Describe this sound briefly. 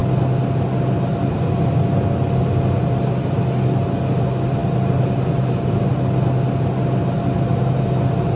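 Steady low mechanical hum with a thin, high steady whine above it, unchanging throughout, like a building's ventilation or an appliance running.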